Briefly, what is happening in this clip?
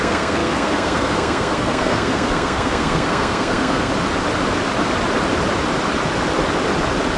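Mountain river flowing: a steady, unbroken rush of water.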